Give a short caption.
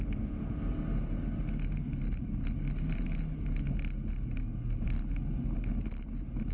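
Autocross race car's engine at full race pace, heard from inside the car, its note rising and falling with throttle and gear changes. Over it runs a constant rattle of rapid clicks and knocks from the car working over the dirt track.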